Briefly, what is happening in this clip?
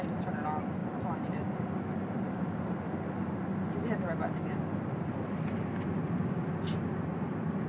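Steady road and engine noise of a car at highway speed, heard from inside the cabin.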